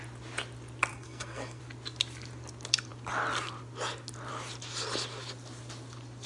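A person biting and chewing mouthfuls of DiGiorno pizza: scattered wet mouth clicks and crunches of crust, with a few short noisy chewing sounds. A low steady hum runs underneath.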